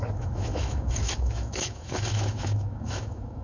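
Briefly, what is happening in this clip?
Scattered sharp clicks and clinks of metal tools being handled and fitted against the suspension arm.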